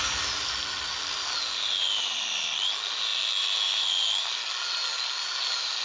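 Handheld electric angle grinder grinding into a carved wooden fishing-rod handle: a high whine over a rough grinding hiss that sags in pitch as the disc is pressed into the wood and climbs again as the pressure eases, several times.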